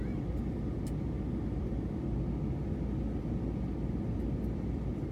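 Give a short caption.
Jet airliner cabin noise in flight: a steady, low, even roar of the engines and airflow, heard from inside the cabin.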